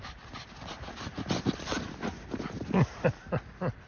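Footsteps crunching through deep snow: a run of short, irregular steps, a few a second, louder in the second half.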